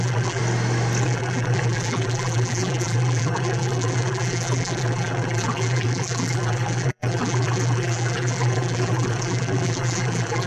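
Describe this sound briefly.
Bathroom sink tap running while water is splashed on the face, with many small splashes over the steady rush of the tap and a steady low hum underneath.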